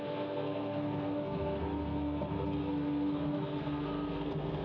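Loud live band sound ringing out as a sustained drone of held notes, heard through the camera mic in the crowd. A deep bass note comes in just under one and a half seconds in.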